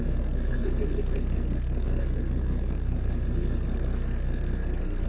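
A fishing boat's engine running steadily while trolling: a constant low drone with a steady hiss over it.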